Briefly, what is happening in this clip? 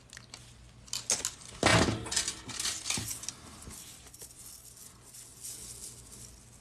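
Metal jump rings and a chainmail weave clinking and jingling as they are handled, with pliers clicking on the rings. The sound comes in scattered bursts with quiet stretches between them.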